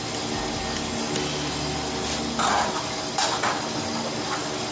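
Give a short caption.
Steady machine hum.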